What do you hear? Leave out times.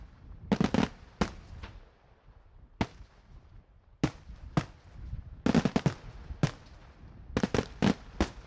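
Daytime aerial fireworks from Senatore Fireworks: shells bursting overhead in an irregular series of sharp bangs, some alone and some in quick clusters, with echoing tails and a low rumble between them.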